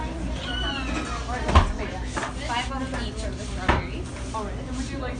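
Indistinct background voices over a low steady hum, with two sharp knocks, one about one and a half seconds in and another about two seconds later.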